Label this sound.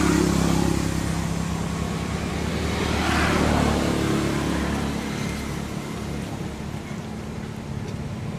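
vehicle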